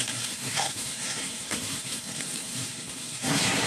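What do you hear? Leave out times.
Campfire of split firewood crackling with scattered sharp pops.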